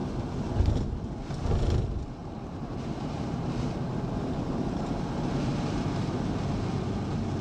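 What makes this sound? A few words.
car engine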